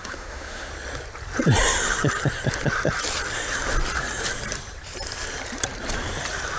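Spinning reel being cranked to bring in a hooked catfish, over steady wind and water noise. About one and a half seconds in comes a short falling swoop, then five quick knocks in a row.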